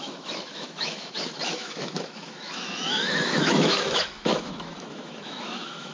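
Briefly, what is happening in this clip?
Traxxas Maxx electric RC monster truck driving over bare dirt: repeated bursts of motor and tyre noise.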